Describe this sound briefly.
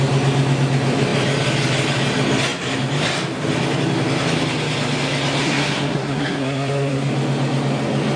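Engine of an old panel delivery truck running as the truck is driven slowly away, a steady low engine note.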